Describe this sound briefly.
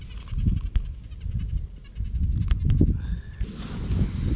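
Wind buffeting the microphone in irregular gusts of low rumble, with scattered light clicks and rustles.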